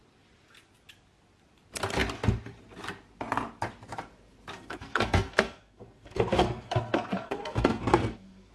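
Clicks and clatter as a Tassimo pod coffee machine is handled and loaded: the lid is opened and snapped shut and the mug is set down. Near the end the machine starts brewing, with a steady hum and hiss as it pumps coffee into the mug.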